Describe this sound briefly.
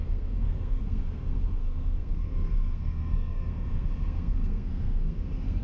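Volvo EC220 crawler excavator's diesel engine running steadily under the cab, heard from inside the cab.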